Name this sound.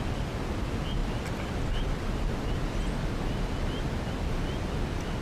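animal calls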